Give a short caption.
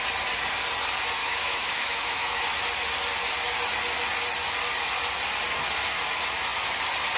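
Sawmill machinery running steadily, an unbroken mechanical noise.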